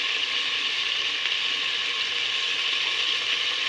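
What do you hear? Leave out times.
Onion-tomato masala sizzling in hot oil in an aluminium pot while a wooden spoon stirs it, at the stage of frying in freshly added turmeric powder.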